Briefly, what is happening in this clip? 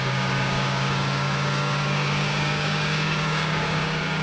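Snowmobile engine running steadily under way.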